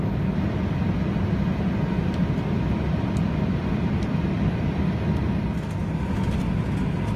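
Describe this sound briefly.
Steady in-flight cabin noise of an Embraer ERJ-175LR jet: the even drone of its wing-mounted GE CF34-8E turbofans and the rushing air.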